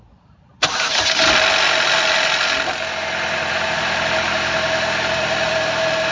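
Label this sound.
car engine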